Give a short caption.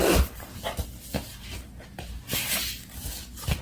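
Cardboard and paper of a fold-out CD digipak and booklet handled.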